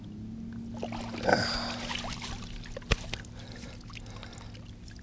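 Water splashing and trickling as a trout is landed in a landing net, loudest about one and a half seconds in, followed by a single sharp knock. A steady low drone runs underneath.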